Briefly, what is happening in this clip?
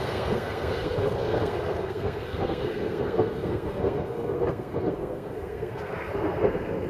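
A Boeing 777-300's twin jet engines at takeoff power during the takeoff roll, heard as a steady, continuous jet noise across the airfield. Gusts of wind buffet the microphone.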